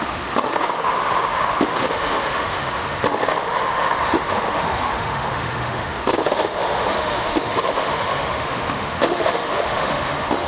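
Tennis balls struck by rackets and bouncing on an indoor hard court: a sharp pock every second or so, over a steady background hiss.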